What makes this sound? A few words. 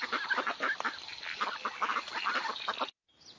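ducks and geese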